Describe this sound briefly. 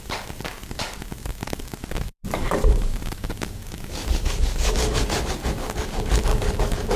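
Rustling and crackling of a crusty wholemeal spelt loaf and its slices being handled on a wooden cutting board.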